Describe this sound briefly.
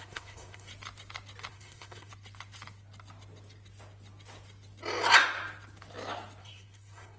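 A macaw's beak and feet working at a plush toy fish on a fleece blanket: scratching, rustling and small clicks, with short rasping bursts.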